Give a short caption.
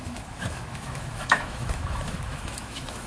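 A ridden horse's hoofbeats on a sand arena: a run of dull, irregular thuds with a few sharper clicks.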